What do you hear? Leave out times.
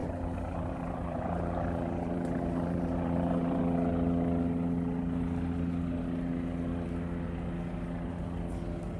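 A steady engine drone with a few held low tones.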